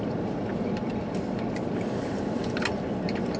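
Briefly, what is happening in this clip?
Steady low rumble inside a parked car, its engine or ventilation running.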